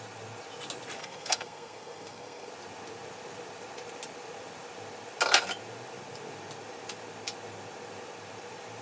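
Several sharp clicks and ticks of small hand tools being handled during fine bench work, the loudest a little past halfway, over a steady low hum.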